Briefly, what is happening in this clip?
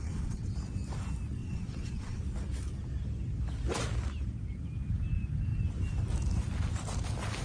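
A 7 iron striking a golf ball off fairway grass.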